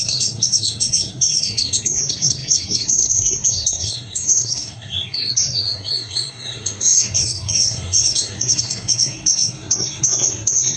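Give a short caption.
Sikatan kerongkongan putih (SKP) flycatcher singing without a break: fast, high-pitched, somewhat harsh phrases of quickly rising and falling notes.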